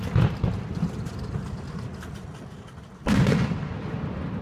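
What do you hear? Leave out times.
Aerial fireworks shells bursting.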